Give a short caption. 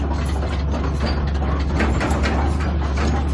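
Caterpillar 320BL crawler excavator's six-cylinder diesel running steadily while the machine travels, its steel track chains clanking with a few brief high squeals.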